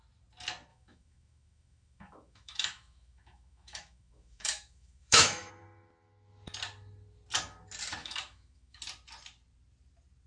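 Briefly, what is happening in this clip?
A eucalyptus board cracking under the ram of a press. Irregular sharp cracks and pops come as its fibres split and the board breaks.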